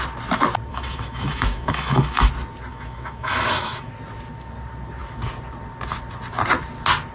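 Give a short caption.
Hand embroidery: needle and thread drawn through cotton fabric stretched in an embroidery hoop, with soft rubbing and rustling of fingers on the cloth.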